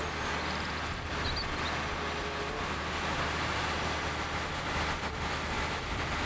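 Concrete mixer truck's diesel engine running steadily, a deep, even rumble.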